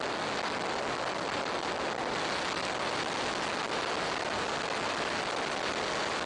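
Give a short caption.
Steady, loud rushing hiss on the onboard FPV recording of a Nano Skyhunter RC plane in flight, with no clear motor tone standing out.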